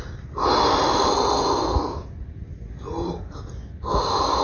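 A man imitating Darth Vader's respirator breathing through a baseball cap held over his mouth. A long hissing breath starts about half a second in and lasts about a second and a half, softer breaths follow, and another loud breath starts near the end.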